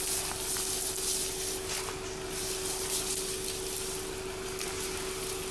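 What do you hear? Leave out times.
Rustling and crackling of grass and leaf litter as Japanese macaques forage through it.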